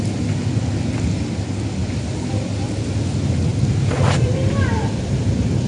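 Steady low outdoor rumble, with one sharp click about four seconds in, followed by a brief faint high chirp.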